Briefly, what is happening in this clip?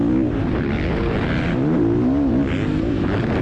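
Husqvarna FC 450 motocross bike's single-cylinder four-stroke engine running hard, its pitch rising and falling over and over as the rider opens and closes the throttle and shifts through the gears.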